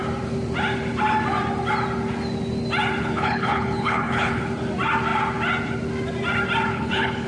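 A young Shetland sheepdog barking repeatedly while running an agility course: about a dozen short, high barks, often two or three close together, over a steady low hum.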